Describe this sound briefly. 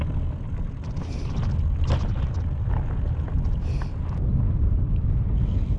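Wind rushing over the microphone and the rumble of tyres on a rough dirt road as a fully loaded gravel bike rolls downhill, with scattered clicks and knocks from the bike.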